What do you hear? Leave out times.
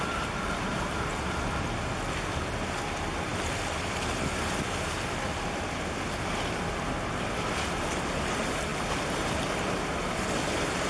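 Steady wind on the microphone over water washing against a breakwater, with a low rumble underneath and no distinct events.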